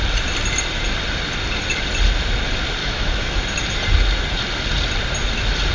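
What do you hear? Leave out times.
Shallow mountain-river rapids rushing steadily over stones, an even wash of water noise.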